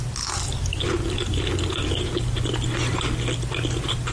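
Close-miked chewing of a mouthful of breaded, cheese-filled fried fish fillet: soft, wet mouth clicks, many small ones at an irregular pace.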